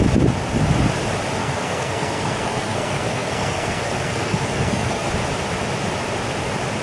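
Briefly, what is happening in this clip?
Shallow stream rippling steadily over a sandy, pebbly bed.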